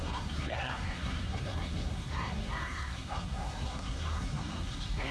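People talking in short phrases over a steady low rumble.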